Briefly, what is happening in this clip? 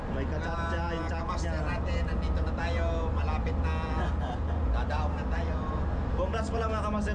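Steady low drone of a roll-on/roll-off ferry's engines running, heard from inside the ship's steel stairwell, under people talking.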